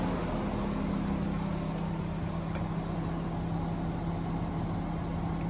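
A standing DB regional passenger train at a platform, running with a steady low hum and machinery noise.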